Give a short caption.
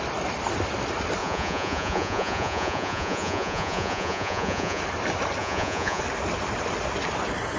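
Steady rushing of muddy floodwater flowing fast along a stone-walled channel.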